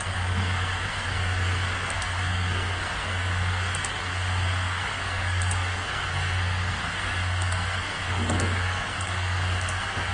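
About ten faint computer-mouse clicks, spaced irregularly, over a steady low hum and hiss.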